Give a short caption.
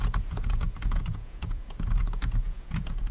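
Typing on a computer keyboard.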